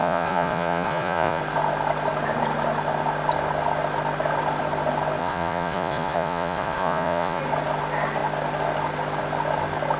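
Aquarium water bubbling and splashing steadily from rising air bubbles and a filter, with a steady low hum underneath.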